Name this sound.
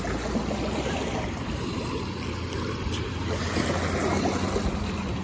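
ocean waves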